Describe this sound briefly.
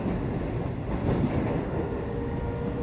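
Tobu set 9152, a GTO-VVVF electric train, running through a subway tunnel and heard from inside the car: a steady rumble of wheels on rail, with faint steady tones coming and going.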